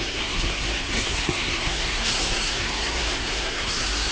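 Fish pieces with sliced onion, tomato and sweet pepper sizzling steadily in a frying pan.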